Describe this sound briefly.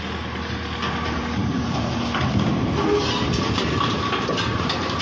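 Backhoe loader's diesel engine running under load while its arm bends and crushes corrugated metal sheeting.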